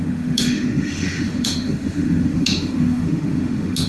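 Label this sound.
relay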